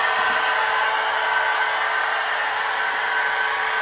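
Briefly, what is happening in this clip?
Märklin H0 model SBB Re 460 electric locomotive running on flex track: a steady whirring whine from its small electric motor and gearing.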